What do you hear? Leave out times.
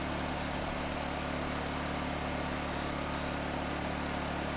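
Honda EU2000i inverter generator's single-cylinder four-stroke engine running fast and steady, held at high speed for a stator voltage test.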